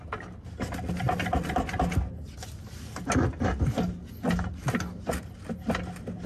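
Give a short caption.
Hand tools working on the underside of an automatic transmission.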